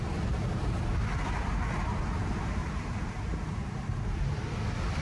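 Road and tyre noise with a steady low rumble, heard inside the cabin of a 2024 Tesla Model 3 rolling along a city street; the electric drive itself is completely silent.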